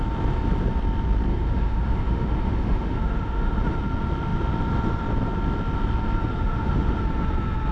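Honda XRE300's single-cylinder engine running steadily at highway cruising speed, about 100 km/h, under a constant rush of wind and road noise. A steady whine from the bike dips slightly in pitch near the end as it slows.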